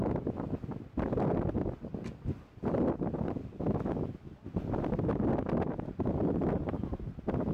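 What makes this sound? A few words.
wind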